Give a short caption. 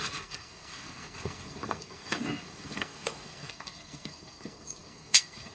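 Backpack being packed and shouldered.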